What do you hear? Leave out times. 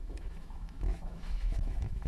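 Handling noise on a handheld Tascam digital recorder as it is picked up from a tiled floor and gripped.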